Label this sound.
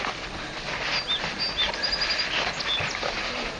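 bird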